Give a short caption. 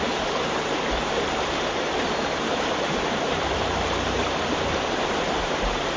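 A small stream rushing over shallow riffles.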